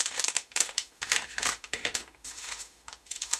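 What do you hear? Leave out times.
Crinkling and crackling of a metallized anti-static bag being handled and pressed flat, in quick irregular bursts.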